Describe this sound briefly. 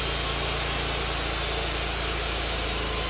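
Wood-Mizer LT40 bandsaw sawmill cutting through a bare ash log: the engine runs steadily under load with the hiss of the band blade in the wood.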